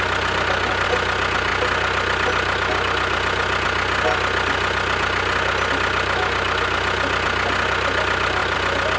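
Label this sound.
small motor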